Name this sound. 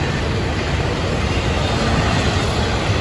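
freight train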